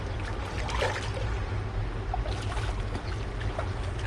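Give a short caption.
A hooked fish splashing and thrashing at the water's surface as it is played on a hand pole.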